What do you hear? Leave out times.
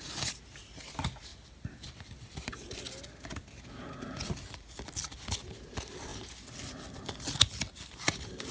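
Stack of baseball trading cards being thumbed through one at a time: faint scraping of card against card, with irregular soft clicks as each card slides over.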